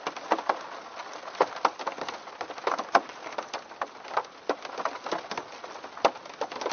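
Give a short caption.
Rain striking a window pane.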